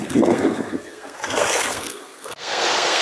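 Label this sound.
flowing water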